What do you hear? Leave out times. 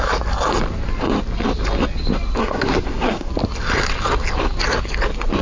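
Chewing a mouthful of soft foam ice: a steady run of irregular crisp crunches.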